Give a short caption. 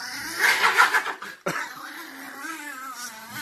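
Chihuahua growling and snarling at being dressed in a coat.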